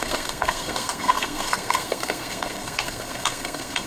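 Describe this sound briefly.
A dozen or so light, sharp clicks and taps at irregular intervals over a faint steady hiss.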